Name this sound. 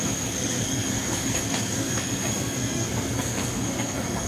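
diesel locomotive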